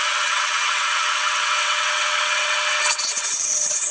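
Home-made CNC machine's router spindle running at 19,500 rpm, its small cutter milling a slot through aluminium plate at a 450 mm/minute feed: a steady, high-pitched cutting noise that turns sharper and hissier near the end.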